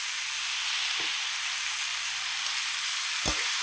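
Winged beans, carrots and straw mushrooms sizzling in hot oil in a wok, a steady frying hiss, with one sharp knock about three and a half seconds in.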